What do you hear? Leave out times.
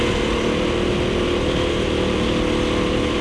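Go-kart engine heard on board, running hard around the track.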